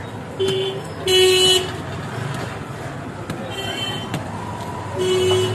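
Vehicle horns honking in street traffic: four short toots of the same steady pitch, the loudest and longest about one and a half seconds in, another right at the end, over a steady hum of road noise.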